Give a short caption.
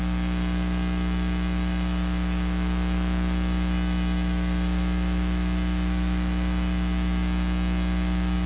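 Steady electrical hum with many overtones over a constant hiss; no sound from the aircraft or water.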